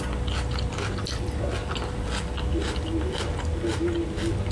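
A person chewing a mouthful of salad close to the microphone, making soft, moist clicks and small crunches throughout.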